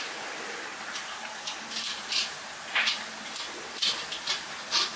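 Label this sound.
hand tools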